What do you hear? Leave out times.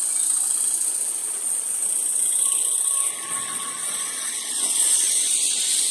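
Steady high-pitched hiss over a faint background haze, with no distinct events.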